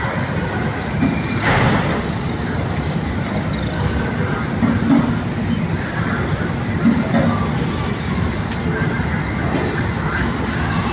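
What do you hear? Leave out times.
Outdoor street ambience.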